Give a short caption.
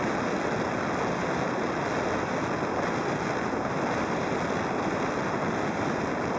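Steady rushing airflow noise over the microphone of a camera riding on a model airplane in flight, with no distinct motor or propeller tone.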